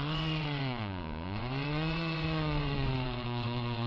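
Two-stroke chainsaw engine running at high speed. Its pitch sags and recovers twice, then holds steady.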